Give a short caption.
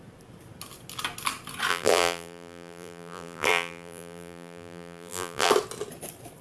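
Scattered short taps and rustles of a tin can and a cardboard box being handled on a glass tabletop, quiet in between.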